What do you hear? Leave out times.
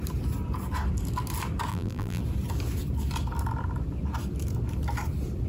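Light, irregular plastic clicks and rubbing as hands turn a folded DJI Air 2S drone and unfold its arms, over a steady low background hum.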